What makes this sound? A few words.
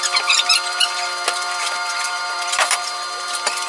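angle grinder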